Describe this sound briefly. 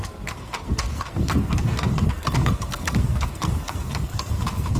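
Hooves of Viennese Fiaker carriage horses clip-clopping on the street, many quick sharp strikes in an uneven run, over a low rumble.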